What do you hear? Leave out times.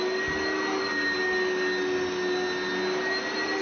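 Oreck XL upright vacuum cleaner running steadily with a high whine as it is pushed back and forth over carpet, with a crunchy sound from the carpet.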